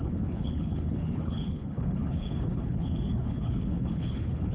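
Insects trilling outdoors: one steady high-pitched trill, with fainter chirps lower down about twice a second, over a low background rumble.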